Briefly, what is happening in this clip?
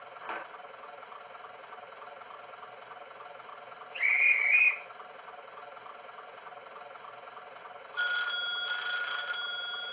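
Sound decoder in a model GWR diesel railcar playing its recorded diesel engine idling steadily.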